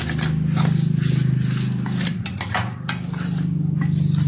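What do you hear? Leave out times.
Wooden chopsticks clicking and scraping against a stainless steel bowl while tossing raw pork intestines with chopped chili, garlic and seasonings, over a steady low hum.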